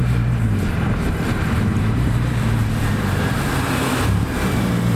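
Car engine running at low revs, its pitch stepping up and down a little, heard from inside a car.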